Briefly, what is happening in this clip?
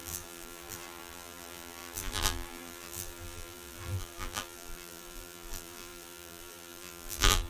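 Computer keyboard keys pressed now and then, a scattered handful of clicks.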